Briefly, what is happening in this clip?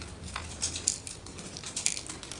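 Vinyl electrical tape being pulled off the roll and wrapped around wiring: faint scattered rustles and small clicks.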